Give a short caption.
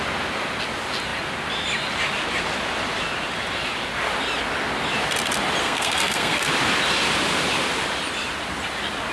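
Surf washing steadily on a beach.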